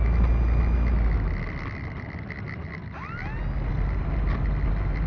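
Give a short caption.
The brushless electric motor and propeller of an E-flite Turbo Timber Evolution RC plane whirring as it taxis on the ground, the pitch sweeping up with short bursts of throttle a few times, over a low rumble.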